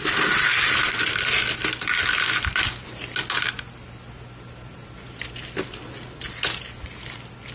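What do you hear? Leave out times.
Clear slime being pressed and kneaded into coffee beans in a plastic tub: dense crackling and popping with the beans clicking against each other.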